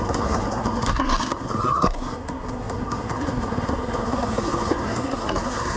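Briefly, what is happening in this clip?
Dirt bike engine running steadily at low to moderate throttle, heard close up from the rider's own bike on a slow trail ride, with no big revs and a few brief knocks.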